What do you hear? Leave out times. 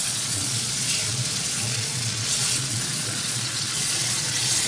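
Onion and spice masala sizzling in a nonstick pan as wet tomato purée is stirred into it with a spatula. The sizzle runs steadily.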